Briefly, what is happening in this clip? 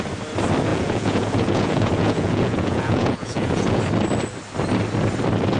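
Steady city street traffic and the low hum of a sightseeing bus's engine, heard from the bus's open upper deck as it drives.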